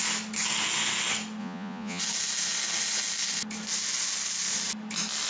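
Wire-feed welder tack-welding a steel spring perch onto a rear axle tube: the arc's even crackling hiss comes in about five bursts, each from a fraction of a second to about a second and a half, stopping and restarting. A steady low hum runs underneath.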